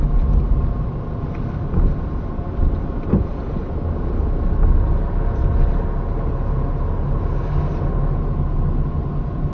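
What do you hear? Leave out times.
Car driving slowly through a multi-storey car park, heard from inside the cabin.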